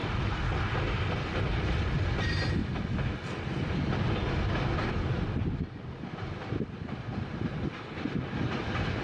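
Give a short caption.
Freight train of tank cars and covered hoppers rolling across a steel girder bridge.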